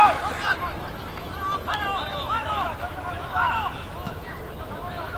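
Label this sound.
crowd shouting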